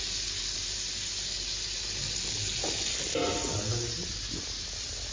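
Grated carrot sizzling as it fries in ghee in a steel kadai for gajar halwa, a steady hiss, with one sharp knock about three seconds in.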